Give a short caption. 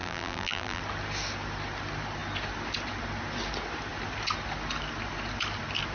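Mouth sounds of someone eating a rice-noodle salad.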